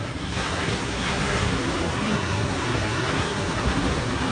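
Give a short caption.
Sea waves breaking and washing over rocks, with some wind noise on the microphone.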